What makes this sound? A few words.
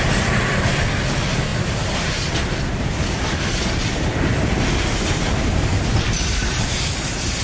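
freight train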